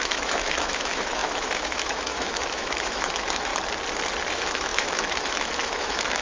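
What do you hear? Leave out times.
Steady rain pattering on the fabric of a bivvy shelter.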